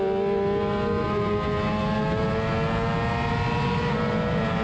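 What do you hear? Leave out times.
Kawasaki ZX-6R's inline-four engine running hard at high revs.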